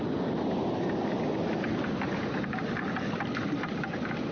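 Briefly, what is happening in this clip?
Steady rushing of ocean surf and wind on the microphone, with many small clicks and taps close by.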